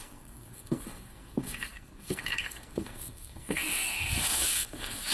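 Footsteps walking at an even pace, a soft thud about every two-thirds of a second, with a rushing noise building up over the last second or so.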